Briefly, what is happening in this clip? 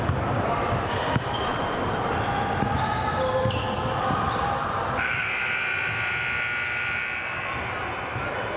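Basketball scrimmage in a gym: balls bouncing on the hardwood floor under a steady mix of indistinct shouts from players and coaches, echoing around the hall.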